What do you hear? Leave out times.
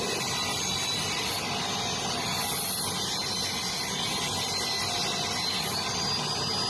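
Table saw running steadily while boards are fed through its blade: a continuous machine noise with a faint high wavering whine.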